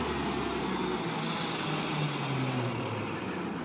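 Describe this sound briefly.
Mack MR McNeilus rear-loader garbage truck's diesel engine pulling away and accelerating.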